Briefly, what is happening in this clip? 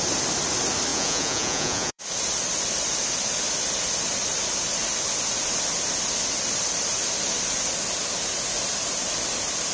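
Waterfall swollen after floods: a loud, steady rush of water pouring over rock into a pool.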